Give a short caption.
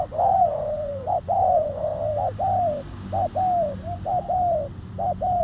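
Spotted doves cooing in runs of short, repeated low coos.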